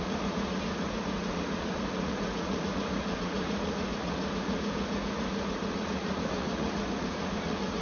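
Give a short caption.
DE10 diesel-hydraulic locomotive's V12 diesel engine idling at a standstill: a steady, unchanging hum with a higher steady drone above it.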